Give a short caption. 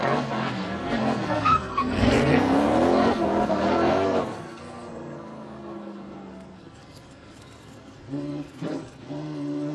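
High-performance sports car engines revving hard and rising and falling in pitch in three loud bursts, with quieter running between them, as the cars spin their rear tyres in donuts.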